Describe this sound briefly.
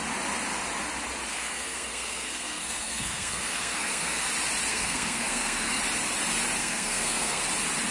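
Heavy rain pouring down in strong gusting wind, a steady rushing hiss that slowly swells and eases.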